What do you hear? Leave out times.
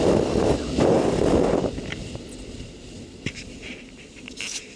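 Sea-Doo jet ski running across the water, its engine mixed with choppy wind buffeting and water noise on the handlebar-mounted camera.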